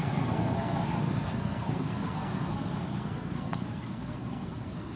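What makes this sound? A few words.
traffic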